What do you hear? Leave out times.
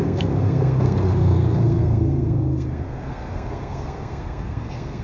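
Traffic crossing the concrete road bridge overhead.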